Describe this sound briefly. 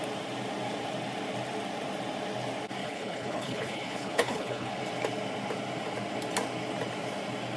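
A steady mechanical kitchen hum with scattered sharp clinks of metal utensils against a kadai of cooking mutton curry.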